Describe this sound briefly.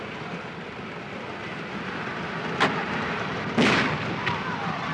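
Noisy outdoor location sound of motorcycle and car engines running, with indistinct crowd voices.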